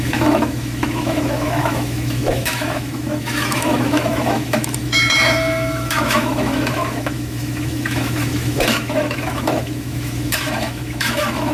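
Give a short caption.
A long steel ladle stirring soaked lentils and chickpeas through frying masala in a large aluminium pot, scraping and knocking against the pot's sides over a low sizzle and a steady low hum.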